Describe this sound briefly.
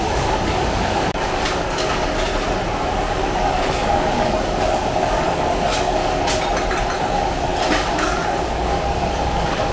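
Steady, dense kitchen din with scattered short knocks and clicks, some of them a cleaver cutting a poached whole chicken on a plastic chopping board.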